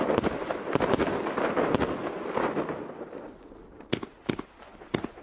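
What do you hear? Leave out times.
Funke 'Funkenweide' fireworks battery firing: a quick run of launch shots and breaks over a dense crackle.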